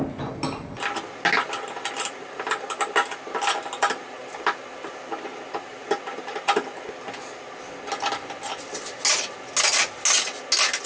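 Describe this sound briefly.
Metal hand tools and small metal parts clicking and clinking as a stepper motor is unbolted from a 4th-axis rotary unit's aluminium bracket with hex keys and a wrench.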